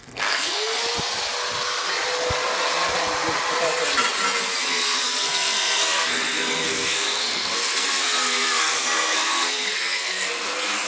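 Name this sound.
angle grinder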